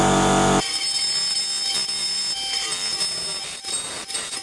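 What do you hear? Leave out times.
Wood lathe running while a turning tool cuts a spinning resin-cast piece.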